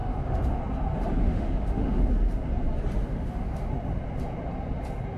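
SRT Red Line electric commuter train running, heard from inside the carriage: a steady low rumble of wheels on rails with the motors, swelling slightly about two seconds in.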